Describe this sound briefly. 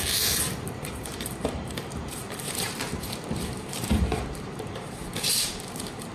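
Cardboard retail box being handled and turned over.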